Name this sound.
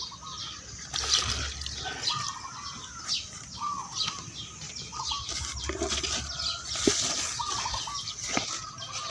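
birds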